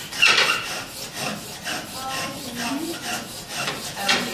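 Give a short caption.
Bow drill in use.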